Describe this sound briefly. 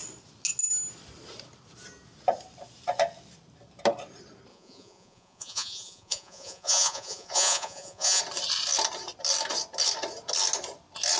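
Ratcheting tap wrench clicking as an M10 × 1.5 tap is worked into a rusty, dirt-filled threaded hole in a steel vehicle frame. A few single clicks come first.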